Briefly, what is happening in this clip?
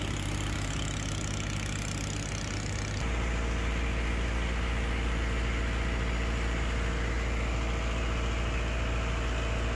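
Engine of a wooden passenger boat running steadily under way across the lake.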